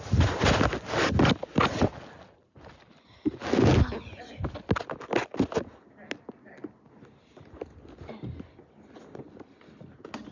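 Blankets and fabric rustling and rubbing against the phone's microphone as someone scrambles out of a blanket fort, loudest in the first two seconds and again about four seconds in. A run of knocks and footsteps follows, getting quieter over the last few seconds.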